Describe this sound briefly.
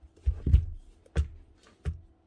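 Clicks, taps and knocks of an old Makita nut gun's housing, gears and screws being handled and fitted back together on a workbench.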